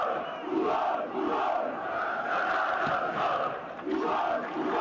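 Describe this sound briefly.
Large crowd of Croatian football supporters chanting together in unison. The chant starts abruptly just after the opening and rises and falls in loud rhythmic waves.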